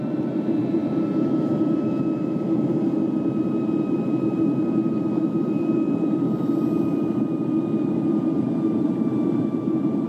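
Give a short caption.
Cabin noise of a Boeing 757-200 climbing out after take-off: a loud, steady jet engine drone and rush of air.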